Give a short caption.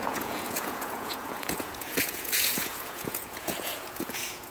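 Footsteps of people walking on an asphalt road: soft, irregular steps throughout.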